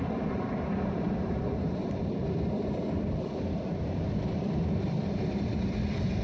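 A loud, steady low rumble from the light show's soundtrack played over loudspeakers.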